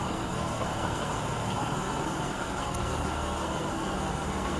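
Diesel engines of a standing V/Line VLocity railcar idling, a steady low hum.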